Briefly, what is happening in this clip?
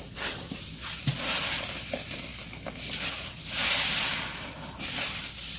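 Dense, suds-soaked sponges squeezed and wrung by gloved hands in soapy pine-cleaner water.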